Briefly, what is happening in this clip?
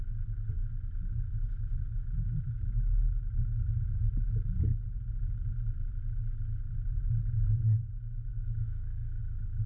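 Land Rover Discovery 300Tdi's 2.5-litre four-cylinder turbodiesel pulling the truck slowly along a rough, rocky green lane, a steady low rumble.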